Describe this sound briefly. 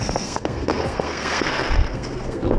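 Fireworks going off: a rapid, irregular run of sharp cracks and pops.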